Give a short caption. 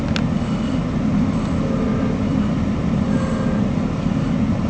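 Steady low rumble of an approaching Amtrak GE Genesis diesel locomotive and its train.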